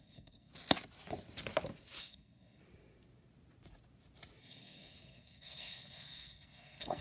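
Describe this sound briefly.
Paper pages of a spiral-bound sketchbook being turned by hand.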